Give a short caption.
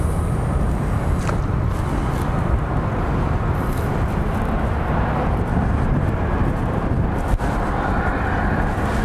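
Wind buffeting the camera's microphone: a loud, steady low rumble with a few light clicks.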